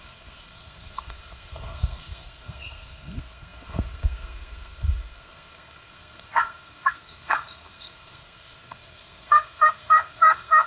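Wild turkey calling: three sharp clucks, then a run of seven yelps at about four a second.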